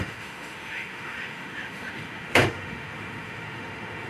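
Two sharp thumps about two and a half seconds apart, the second much louder, over faint distant voices and steady open-air background.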